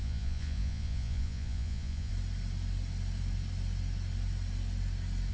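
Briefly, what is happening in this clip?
Semi-truck diesel engine idling steadily, a constant low rumble heard from inside the cab.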